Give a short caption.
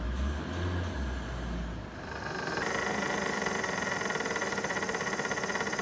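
3D crystal laser engraving machine running while its green laser engraves inside a glass crystal block: a steady mechanical buzz with high, fixed whining tones and a fast, even pulsing.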